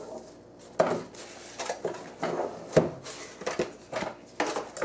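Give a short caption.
Unboxing handling noise.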